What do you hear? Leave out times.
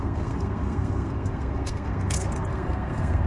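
A wooden pestle working in a metal mug.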